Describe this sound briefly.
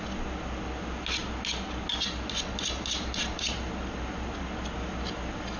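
Hand edge-deburring tool scraping along the edge of a thin aluminium sheet plate in quick strokes, removing the burrs left by cutting. The strokes come in two runs of about ten each.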